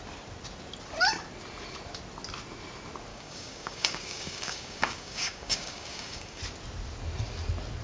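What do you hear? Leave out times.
Domestic cat meowing.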